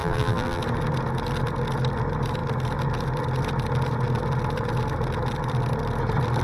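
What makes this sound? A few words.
UTV engine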